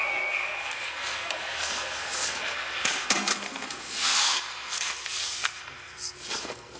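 Indoor ice-rink sound with hockey pucks clattering out of a tipped metal bucket onto the ice just before three seconds in, among scattered knocks and scrapes in a reverberant arena. A short high steady tone sounds near the start, and a loud scraping swell comes about four seconds in.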